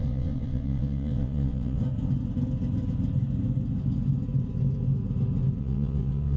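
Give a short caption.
1968 Chevrolet Camaro SS's 454 big-block V8 running steadily through its exhaust.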